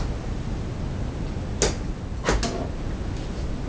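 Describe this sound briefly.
Footsteps and the taps of a walking cane on a hard floor.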